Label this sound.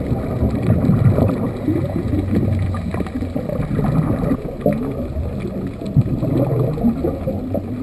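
scuba bubbles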